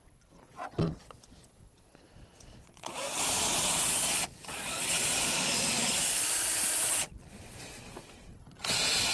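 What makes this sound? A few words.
power tool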